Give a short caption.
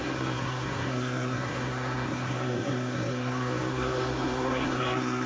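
2001 Kawasaki Ninja 250's parallel-twin engine running at a steady, fast idle while the idle screw is turned.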